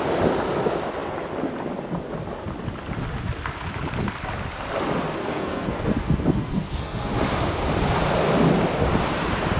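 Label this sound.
ocean waves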